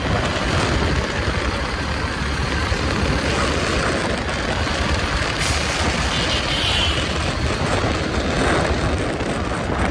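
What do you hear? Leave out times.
Steady rushing wind and road noise from riding on a motorbike through city traffic, with a deep rumble underneath.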